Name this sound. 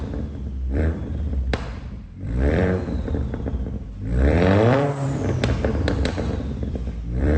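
car exhaust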